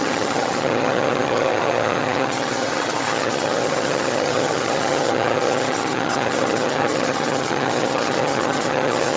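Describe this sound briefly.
Compressed-air touch-up spray gun hissing steadily as it sprays paint, over a steady mechanical hum.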